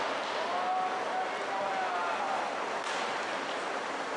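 Distant players shouting across the field, then a sharp pop about three seconds in and a fainter one near the end: a baseball smacking into a leather glove during a stolen-base drill.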